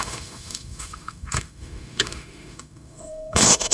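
Footsteps crunching on dry leaves, with scattered rustles and clicks, and a brief loud burst of noise about three and a half seconds in.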